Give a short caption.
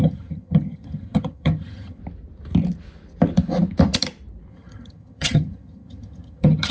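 Blades and tools of a Swiss Army Champ pocket knife being snapped shut one after another: a string of sharp metal clicks at uneven intervals, some in quick runs of two or three.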